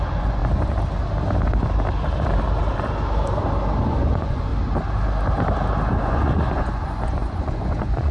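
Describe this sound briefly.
Wind on the microphone with a steady low rumble beneath it, rising in a few brief gusts.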